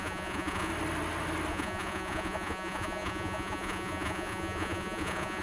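Homemade Arduino-controlled CNC lathe running steadily, its chuck spinning the steel bar at about 700 rpm while the tool takes a light automatic turning cut. A thin, steady high whine sits over the machine noise.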